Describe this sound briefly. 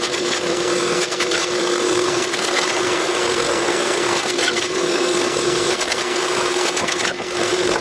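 Wooden stakes clattering as they are handled and stacked, over the steady hum of a woodworking machine running.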